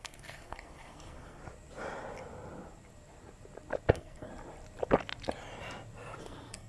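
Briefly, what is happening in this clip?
Glasses of iced orange drink being handled: sharp separate clinks of glass and ice cubes, some ringing briefly.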